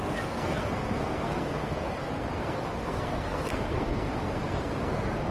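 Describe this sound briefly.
Small waves washing steadily against jetty rocks, with a baitcasting reel being cranked to bring in a hooked fish.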